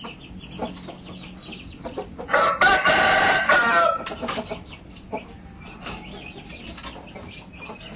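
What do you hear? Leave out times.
Roosters crowing.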